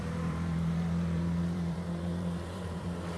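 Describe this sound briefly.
Personal watercraft engine running steadily at speed, with water rushing and spraying under the hull.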